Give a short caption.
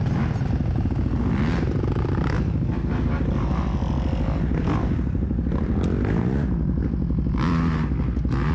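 ATV engine running steadily, close to the microphone.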